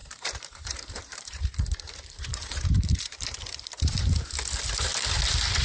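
A dead tree's dry branches crackling and snapping as the tree is hauled, then scraping over stony, dusty ground, with a hiss that grows in the second half. Irregular low thumps come through throughout.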